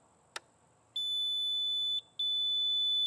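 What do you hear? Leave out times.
A Mighty Mule 500 gate opener's control board is switched on with a click.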